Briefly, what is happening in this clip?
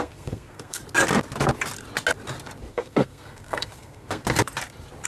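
Screwdriver and hands working screws and parts out of a steel 1U server chassis.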